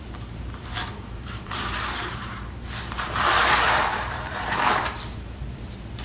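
Pencil scratching along a ruler on a canvas as straight guide lines are drawn: a few short strokes, the longest and loudest about three and a half seconds in.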